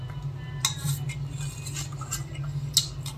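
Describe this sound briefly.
Plastic spoon scraping and clicking against an aluminium foil food tray while eating: a few light clicks.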